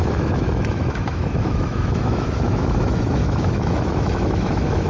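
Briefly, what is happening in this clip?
Steady wind rumble buffeting the microphone, heavy in the low end and unchanging throughout.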